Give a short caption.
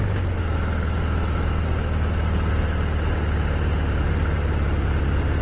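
Harley-Davidson Breakout's V-twin engine running under way as the motorcycle is ridden.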